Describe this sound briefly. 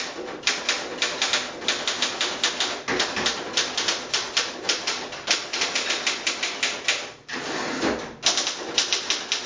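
1926 Remington No. 12 manual typewriter being typed on: fast runs of sharp keystroke clacks as the typebars strike the platen, with a few short breaks.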